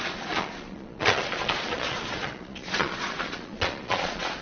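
Kitchen handling sounds of groceries being put away: a handful of short knocks and rustles, with a cupboard door closing.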